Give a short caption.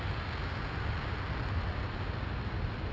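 NASA RS-25 liquid-hydrogen/liquid-oxygen rocket engine firing on a test stand: a steady, unbroken rushing noise with a deep rumble underneath.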